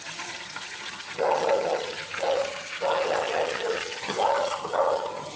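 Hot oil sizzling with mustard seeds and curry leaves in a small tempering ladle (tadka), which is then tipped into ground coconut chutney and stirred in. From about a second in, short pitched calls of about half a second sound over the sizzle, roughly one a second.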